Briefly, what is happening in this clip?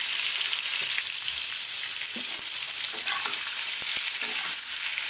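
Cubed potato, brinjal and pumpkin sizzling in hot mustard oil in a kadai. A spatula stirs them and scrapes and taps the pan now and then, giving short clicks over the steady frying hiss.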